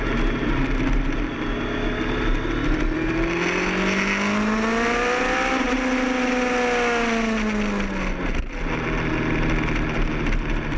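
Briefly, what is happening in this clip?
Kawasaki ZX-10R's inline-four engine at track speed, heard from an onboard camera over a steady wind rush.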